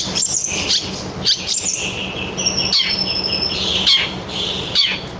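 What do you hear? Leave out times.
Long-tailed shrike (cendet) singing hard.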